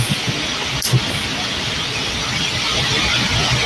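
A sharp click about a second in, followed at once by a fainter second click, against faint steady room hiss.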